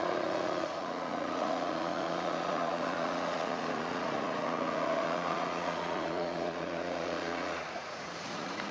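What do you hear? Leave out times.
Airboat's engine and large caged air propeller running at speed.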